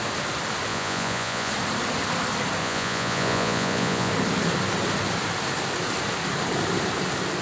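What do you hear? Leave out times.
Heavy rain falling steadily.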